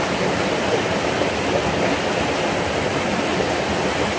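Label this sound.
running water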